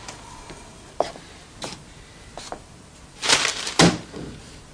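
Newspaper pages rustling and crackling in a few short, scattered bursts, loudest about three and a half to four seconds in.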